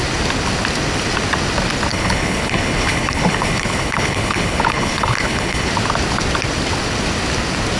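Raindrops tapping irregularly on a window pane over a faint, steady hiss of rain. The drips come thicker through the middle, with the sharpest tap a little after three and a half seconds in.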